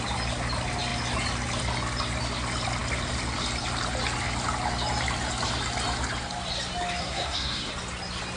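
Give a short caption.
Water trickling from a small rock fountain.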